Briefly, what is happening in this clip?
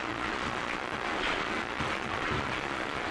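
Marker writing on a whiteboard: a run of faint scratchy strokes over steady room noise.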